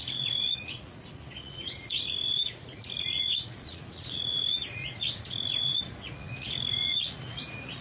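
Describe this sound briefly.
A caged tailorbird singing.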